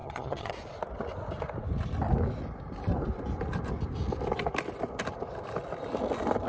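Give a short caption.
Skateboard wheels rolling over rough, cracked concrete, with sharp clacks of the board popping and landing and the trucks grinding along a concrete ledge.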